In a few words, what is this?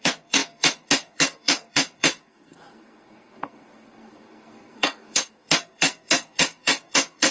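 hammer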